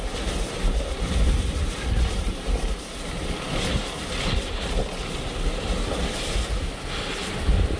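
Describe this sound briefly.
Category-2 hurricane wind blowing in strong gusts with wind-driven rain, buffeting the microphone with low rumbles.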